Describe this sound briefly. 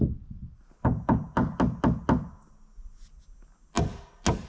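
Wall framing of green, freshly milled pine being put together.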